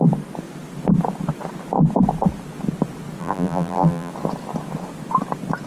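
Irregular soft knocks and clicks picked up underwater, a few louder ones in the first two seconds and lighter ticks after, over a steady hiss.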